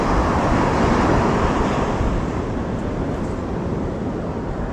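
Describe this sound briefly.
Ocean surf breaking and washing up a sandy beach, rising and falling in two long swells, with wind buffeting the microphone.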